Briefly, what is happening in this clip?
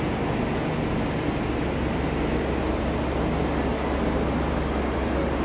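Steady hum and rumble of a stationary diesel railcar train idling.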